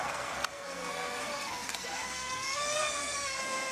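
Brushless electric RC speedboat motors whining at speed across the water, the high whine wavering up and down in pitch with the throttle.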